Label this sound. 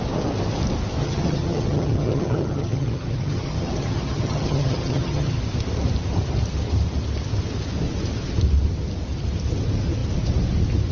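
thunderstorm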